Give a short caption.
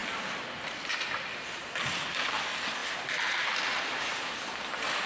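Ice hockey rink sounds.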